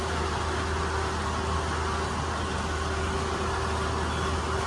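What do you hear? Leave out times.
Combine harvester's diesel engine running steadily under way, a deep drone with a steady hum above it, heard from the open cab.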